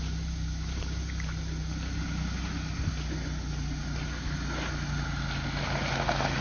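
Jeep engine running at low, steady revs as the vehicle crawls forward through mud, growing louder near the end as it comes closer.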